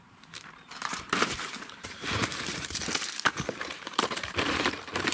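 Plastic lure packaging crinkling as cellophane-bagged wobbler boxes are handled and shuffled, the crackling starting about a second in and going on densely and irregularly.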